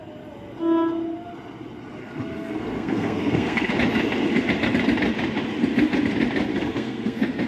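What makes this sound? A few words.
electric train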